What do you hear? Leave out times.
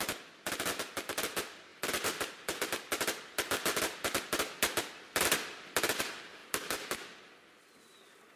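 Fireworks going off.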